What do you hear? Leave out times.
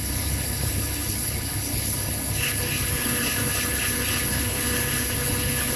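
A small electric motor running steadily with a high hiss.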